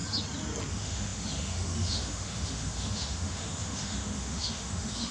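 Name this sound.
bird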